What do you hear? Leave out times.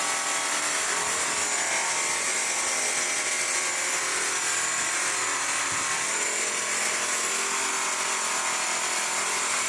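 Handheld electric buffer running steadily, its yellow buffing wheel working polish into an aluminum truck rim around the hub: a motor whine with the rub of the buff on the metal.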